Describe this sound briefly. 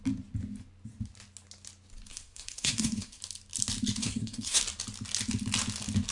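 A Panini Select Soccer 2016-17 trading card pack's wrapper being torn open and crinkled by hand.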